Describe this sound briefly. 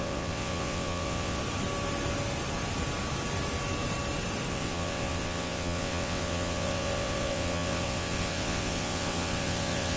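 Woodmaster wide-belt veneer sanding machine running steadily as a veneered panel feeds through, a constant whine over an even noise of the belt and feed conveyor.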